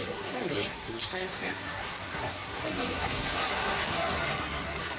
via Ovidio, Parabiago, Parco via Ovidio
Parco in Via Ovidio